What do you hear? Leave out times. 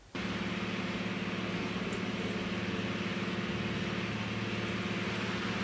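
Steady mechanical hum with an even, unchanging pitch, like a motor or blower running.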